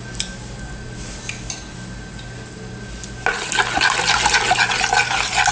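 A metal spoon stirring a thin liquid marinade in a plastic bowl, the spoon swishing through the liquid and scraping and clicking against the bowl. The stirring gets louder and busier about three and a half seconds in.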